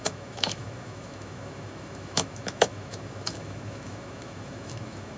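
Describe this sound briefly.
Fingers pressing and kneading clear, jiggly slime studded with plastic beads, giving irregular sharp clicks and small pops over a low steady hiss; the slime is now well blended.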